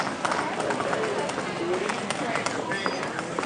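Terminal-hall ambience: indistinct chatter of travellers with footsteps and scattered light clicks.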